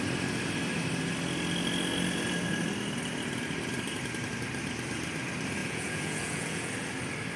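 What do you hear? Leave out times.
Road traffic at an intersection.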